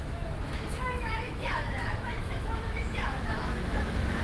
Sanchong, New Taipei city - Store
New Taipei City, Taiwan